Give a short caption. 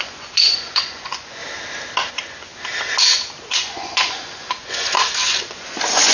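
Metal hand tools clinking and clicking at a front wheel hub: a socket on an extension being fitted onto the wheel bearing adjusting nut and turned back about a quarter turn to ease the bearing preload. Scattered sharp clicks, some with a brief metallic ring.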